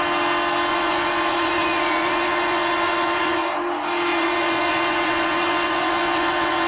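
Mississauga St. Michael's Majors arena goal horn: a loud air horn sounding one long, steady blast with a brief dip about three and a half seconds in.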